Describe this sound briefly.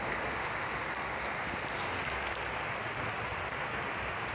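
Steady rain falling, with many scattered sharp taps of drops; a few stand out.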